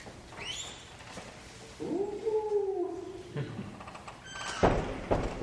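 A drawn-out vocal sound that rises and falls, then a sharp thump about four and a half seconds in, as the lecturer bends over the wooden lectern, with a few short squeaks around it.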